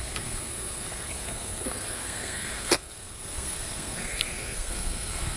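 Steady outdoor background noise with one sharp click about halfway through.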